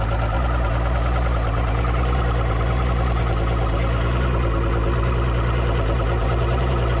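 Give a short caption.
Two short high beeps.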